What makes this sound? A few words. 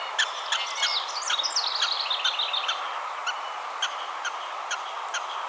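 prairie dog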